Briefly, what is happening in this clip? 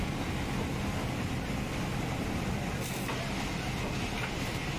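Electric band saw (meat and bone saw) running with a steady low hum, its blade cutting through a whole tuna.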